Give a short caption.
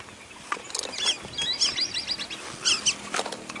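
Birds calling in short high chirps, some sliding down in pitch.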